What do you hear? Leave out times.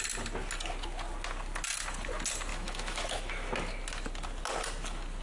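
Irregular clicks and clacks of hand tools at work on an engine's top end: a small ratchet wrench clicking and a screwdriver working at plastic clips and fasteners, with a few louder clacks scattered through.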